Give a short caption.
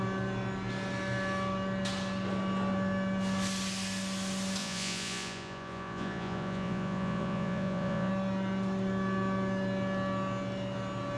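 2007 BMW K1200S inline-four engine idling steadily.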